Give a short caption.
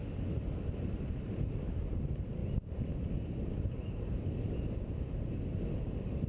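Steady low rumble of wind and road noise on the microphone of an action camera mounted on a vehicle driving along a road.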